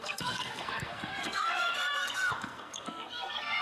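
A volleyball rally in a gym: the ball is struck sharply a few times, amid players' short calls and sneaker squeaks on the hardwood court.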